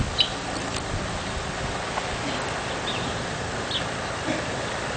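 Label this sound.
bird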